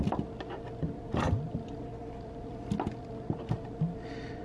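Plastic drink bottle squeezed and pressed against a plastic bowl while sucking up an egg yolk: a handful of sharp plastic clicks and knocks, the loudest about a second in, over a faint steady hum.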